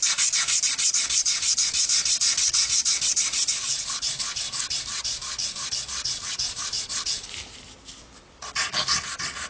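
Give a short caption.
Hand file and sandpaper rubbing on metal knife parts: quick back-and-forth scraping strokes, removing rust and smoothing the steel.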